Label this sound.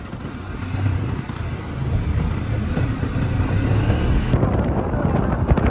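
road vehicle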